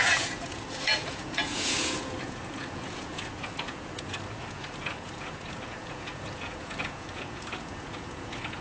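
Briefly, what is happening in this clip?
Metal hand tools clinking and clattering against engine parts.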